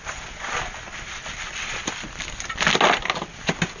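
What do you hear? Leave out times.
Shovels and hoes scraping and digging into volcanic sand and gravel.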